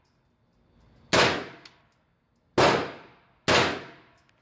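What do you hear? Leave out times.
Omni AR-9 pistol, a 9mm AR-pattern pistol, fired in slow single shots on an indoor range.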